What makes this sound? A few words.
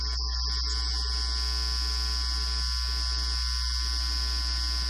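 electrical hum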